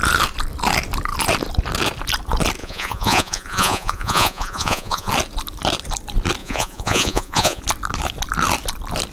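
Biting into and chewing a McDonald's McRib sandwich: dense, irregular crunching and chewing mouth sounds that start suddenly just after the beginning and go on without a pause.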